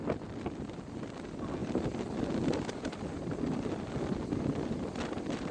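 Strong wind blowing across the microphone in a steady low rumble, with surf breaking on the shore underneath it.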